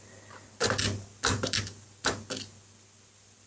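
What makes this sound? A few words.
crystal handling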